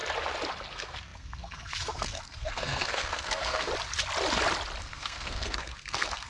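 Hands sweeping and splashing through shallow muddy water, in repeated surges every second or two.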